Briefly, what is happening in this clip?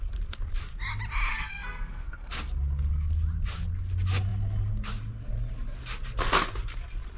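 Shovels scraping and striking into a sand pile again and again.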